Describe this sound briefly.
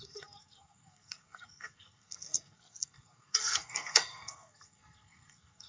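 Mostly quiet, with a few faint metal clicks and clinks from bolts and nuts being fitted to a stainless steel bag rack.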